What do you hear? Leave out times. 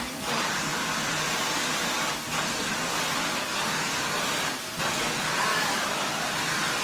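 Upright vacuum cleaner running steadily, its hose nozzle drawn through a dog's coat, with a few brief dips in the noise.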